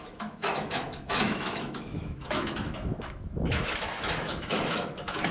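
Galvanized steel U-Haul trailer ramp being unlatched and lowered: a run of irregular metal rattles, clanks and scrapes.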